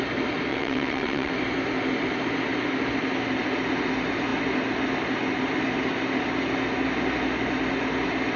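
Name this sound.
projector fan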